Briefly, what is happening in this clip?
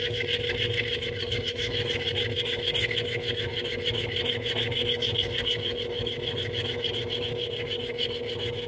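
Copper coin ring being rubbed rapidly back and forth on a nail-buffer sanding block: a continuous, fast, scratchy rubbing as the ring's surface is smoothed. A steady low hum sits underneath.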